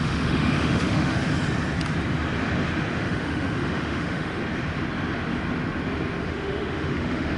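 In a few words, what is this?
freight train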